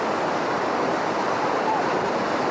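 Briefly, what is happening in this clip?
Ocean surf breaking on a sandy beach.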